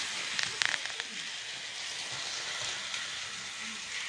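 HO scale model locomotive running on its track: a steady, hiss-like whir of motor and wheels, with a few sharp clicks about a second in.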